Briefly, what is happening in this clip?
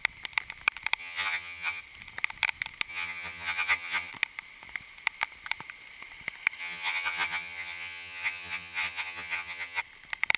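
Heavy rain falling, with raindrops striking the camera as a dense, irregular patter of sharp taps over a steady hiss.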